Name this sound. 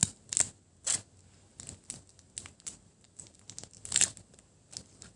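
candy wrapper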